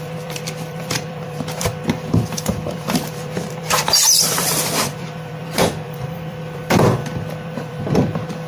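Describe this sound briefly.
Cardboard packaging being opened and handled: scattered taps, knocks and rustles of a graphics card's retail box.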